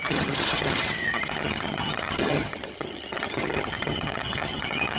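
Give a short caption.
Many fireworks going off at once, firecrackers and aerial shells, in a dense, unbroken crackle and popping of bangs.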